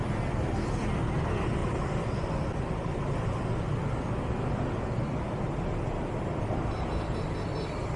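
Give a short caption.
Steady low rumble of road traffic heard while moving along a city street, with no single vehicle standing out.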